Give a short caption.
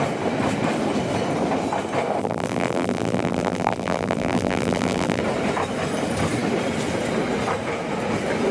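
Argo Bromo Anggrek express passenger train rolling into the station.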